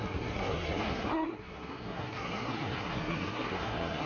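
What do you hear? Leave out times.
A Tokyu 8500-series electric commuter train (set 8510F) passing close by: a steady rush of wheel and rail noise with a faint low hum from its motors.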